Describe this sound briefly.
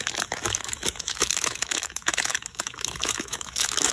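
Packaging being handled as a part is dug out of a cardboard shipping box.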